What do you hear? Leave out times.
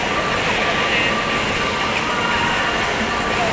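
Steady background hubbub of a large indoor space with indistinct voices mixed in, under a few faint steady tones.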